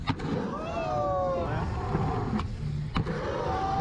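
Skateboard on concrete: a sharp clack of the board hitting the ground just after the start, wheels rolling, and another sharp clack about three seconds in. Voices rise and fall in between.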